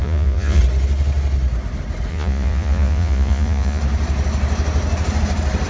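1956 Willys jeep's engine running, heard from the driver's seat as the jeep moves, with a single clunk about half a second in.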